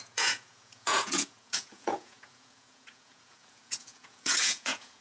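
Utensils and cookware clattering and scraping in several short bursts, two clusters of them, with a sharp knock and a brief ring near the end.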